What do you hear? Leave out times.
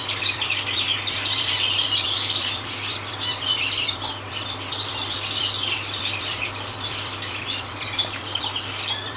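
Newly hatched common quail chicks peeping: a dense, continuous stream of rapid, high-pitched chirps from several chicks at once, over a steady low hum.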